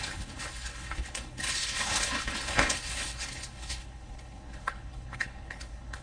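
Thin clear plastic cover film on a diamond painting canvas crinkling and crackling as it is lifted and handled by hand, with scattered small clicks.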